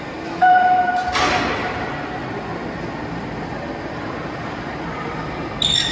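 A 35-ton overhead crane moving a suspended train car over a steady mechanical running noise. About half a second in there is a short loud tone, then a hiss that falls in pitch. Near the end a high metallic squeal sets in.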